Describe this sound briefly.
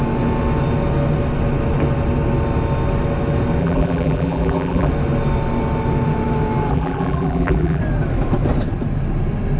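Kubota M7060 tractor's four-cylinder diesel engine running, heard from inside the cab, a steady low rumble whose pitch falls and rises several times as the tractor slows and speeds up while plowing. A few sharp clicks are heard along the way.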